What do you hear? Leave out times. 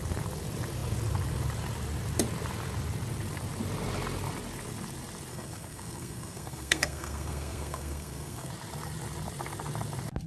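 A pot of beef and water simmering, a steady bubbling with a few faint clicks.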